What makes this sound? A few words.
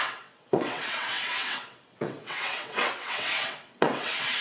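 sanding block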